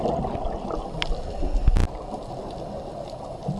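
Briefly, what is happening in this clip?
Underwater sound picked up by a scuba diver's camera.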